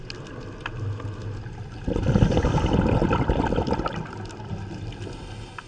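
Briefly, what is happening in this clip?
Scuba diver breathing through a regulator, heard underwater through the camera housing: irregular rounds of bubbling exhaust.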